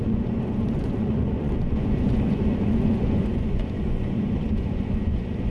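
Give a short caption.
Supercharged 6.2-litre V8 of a 2019 Chevrolet Corvette Z06 and its road noise, heard from inside the cabin while driving.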